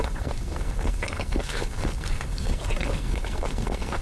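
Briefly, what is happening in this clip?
A man chewing a mouthful of roast beef grilled cheese sandwich close to the microphone: a steady run of irregular mouth clicks.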